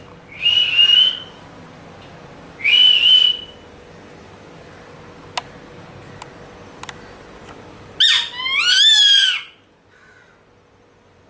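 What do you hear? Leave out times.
A bird of prey calling.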